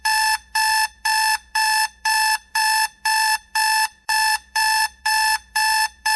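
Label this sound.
alarm clock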